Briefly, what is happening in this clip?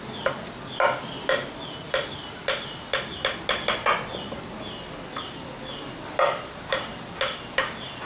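A kitchen knife cutting through soft dhokla in a glass baking dish, the blade tapping and clicking against the glass with each cut, in about fifteen sharp, irregular taps.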